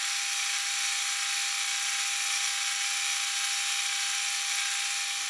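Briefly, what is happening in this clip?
Metal lathe turning the bearing journals of a steel shaft.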